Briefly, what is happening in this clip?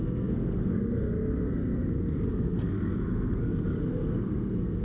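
Sport motorcycles idling in pit lane, the nearest the 2007 Honda CBR600RR's inline-four, with revs rising and falling a little as riders blip their throttles.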